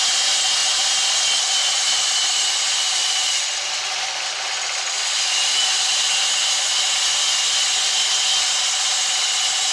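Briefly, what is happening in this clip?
Large vertical band saw ripping a thin board off a squared timber: a loud, steady hissing cut through the wood.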